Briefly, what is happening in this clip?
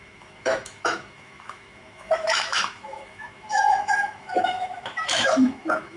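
Irregular light clicks and taps of small objects being handled and set down: makeup cases, lids and brushes being picked up and put back, a dozen or so with short pauses between.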